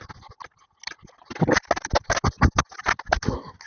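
Hard plastic housing of a Greenworks 82V battery pack being pried open and handled: a quick run of clicks, knocks and rattles as the top cap comes off and the case is lifted, sparse at first and densest in the middle.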